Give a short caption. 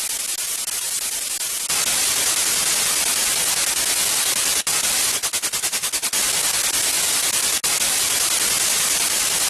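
Spirit box app sweeping through FM frequencies every 100 ms, giving continuous radio static.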